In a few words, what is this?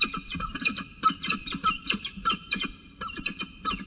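peregrine falcon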